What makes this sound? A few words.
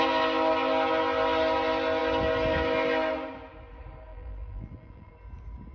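train horn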